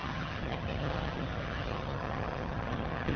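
Steady drone of a Scania road train's diesel engine running while it stands, with a couple of faint knocks as a grain trailer's tarp is pulled down by hand.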